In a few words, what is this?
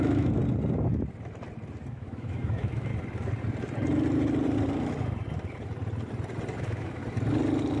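motorcycle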